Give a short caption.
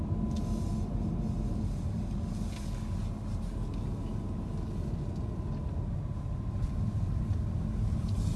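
Road noise inside a moving car: a steady low rumble of engine and tyres, with a faint steady whine and a few short knocks.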